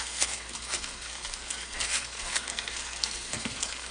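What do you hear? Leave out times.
Kitchen tap running into a sink full of shucked corn ears, with a round bristle desilking brush scrubbing the ears. Frequent sharp clicks and knocks come through the running water as the ears are handled.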